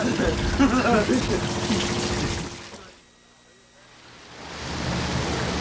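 Talk over a steady engine hum aboard a fishing schooner, which fades out to near silence about halfway through. A steady rush of wind and sea noise then fades back in.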